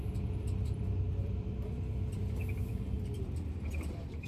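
Irisbus Citelis Line city bus with a Voith automatic gearbox, heard from on board: a steady deep drivetrain rumble with a whine that holds its pitch, then falls away about three seconds in.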